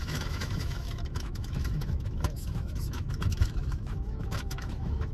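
Rustling and clicking of takeout food containers and utensils being handled, over a steady low rumble inside the car cabin.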